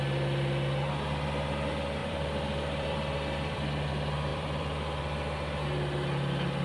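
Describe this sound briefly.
Komatsu PC50 mini excavator's diesel engine running while the boom and bucket are worked.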